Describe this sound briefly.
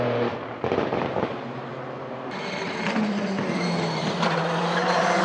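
Rally car engines at full throttle, the revs repeatedly climbing and dropping through quick gear changes as the cars drive past and through corners, with tyres squealing at times.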